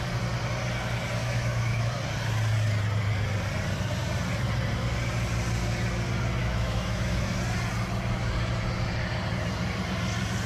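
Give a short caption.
Electric pressure washer running with a foam cannon attached, spraying foam in a steady hiss over a low motor hum.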